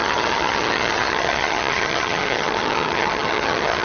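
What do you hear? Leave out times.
Handheld hair dryer blowing steadily and loudly at a constant setting.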